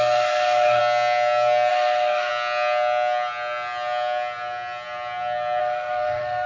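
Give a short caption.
Federal Signal Thunderbolt outdoor warning siren sounding the Alert (steady tone) signal: a held two-note chord at a constant pitch. Its loudness swells and dips as the rotating horn sweeps toward and away.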